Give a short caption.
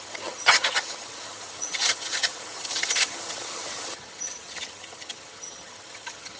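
A knife chopping into the husk of a green coconut: a long series of separate sharp chops at an uneven pace.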